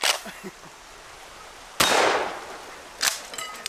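A single gunshot about two seconds in, with a sudden crack that trails off in a fading echo over about a second. Short sharp clicks come once near the start and again just after three seconds.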